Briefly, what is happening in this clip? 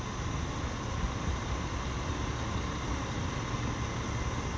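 Scania R450 Euro 6 truck's 13-litre six-cylinder diesel idling steadily, a low rumble with a steady high-pitched whine over it.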